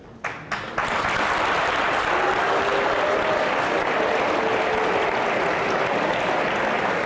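Audience applauding: a few scattered claps, then steady, dense applause from about a second in.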